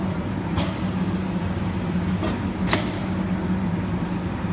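A fully automatic CTO carbon block filter packing machine running with a steady mechanical hum. A few sharp clacks from its moving parts come through, the loudest about three seconds in.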